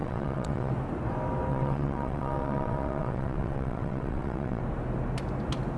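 Outdoor traffic ambience: a steady low rumble of passing vehicles. About one and a half seconds in, a pitched tone sounds twice in a row, and a few sharp clicks come near the end.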